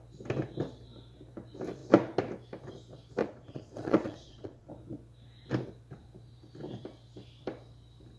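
Irregular soft knocks and clicks, several close together at times, the loudest about two and four seconds in, over a faint steady hum: handling noise.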